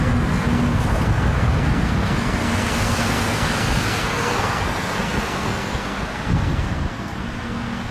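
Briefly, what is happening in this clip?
Four-engine Airbus A340 taxiing on idle thrust.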